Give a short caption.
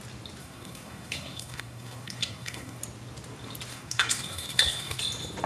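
A corgi's claws clicking and tapping on a hardwood floor as it moves about, with light clinks mixed in.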